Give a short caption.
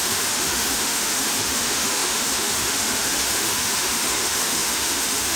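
Artificial waterfall pouring over rockwork, heard from right beside the falling water: a steady, loud rush of water.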